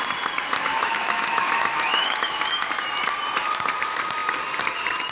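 Large audience applauding in a big hall: sustained applause with many individual sharp claps.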